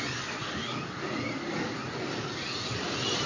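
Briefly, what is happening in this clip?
Slot cars running laps on a large multi-lane track: the whir of their small electric motors and the cars rushing along the slots, rising and falling as they pass.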